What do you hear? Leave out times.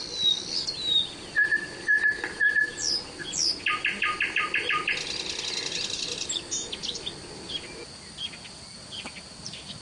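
Songbirds singing, several chirps and whistles overlapping.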